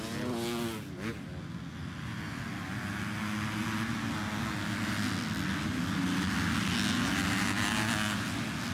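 Motocross bikes on the track, their engines revving up and down as they ride by. One quick rev rises and falls about a second in, then the engines build to their loudest between about six and eight seconds in before easing off.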